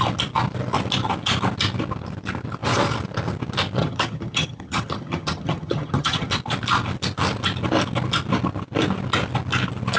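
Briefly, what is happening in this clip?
Close eating sounds of rice and chicken curry eaten by hand: fingers mixing the wet rice and curry on the plates, and chewing and lip smacking, heard as a steady run of small wet clicks and smacks.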